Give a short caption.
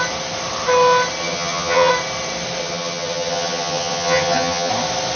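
Syil X7 CNC mill cutting aluminium with an end mill under coolant.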